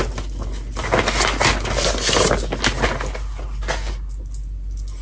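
Paper sheets rustling and crinkling as they are unfolded and handled, busiest for the first few seconds and dying down after about four seconds.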